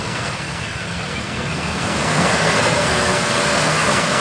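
Small Toyota pickup truck's engine running under load as it crawls through deep mud. It revs up and gets louder about two seconds in, with a rushing noise of tyres churning the mud.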